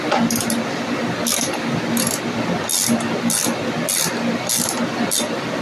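Hand socket ratchet clicking as it backs out the mounting bolt of a voltage regulator rectifier: about eight short ratcheting strokes, evenly spaced roughly two-thirds of a second apart.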